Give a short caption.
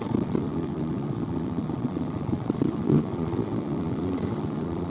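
Trial motorcycle engines idling and revving in repeated short blips, the pitch rising and falling again and again, with scattered clattering ticks.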